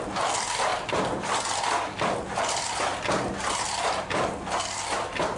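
Wooden hand loom in use: irregular wooden knocks and clacks, about two a second, over a steady hiss.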